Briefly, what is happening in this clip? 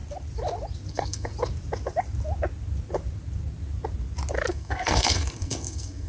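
Francolins pecking seed on a wooden stump and at a plastic bottle feeder: faint, rapid, irregular taps and ticks of beaks on wood and plastic.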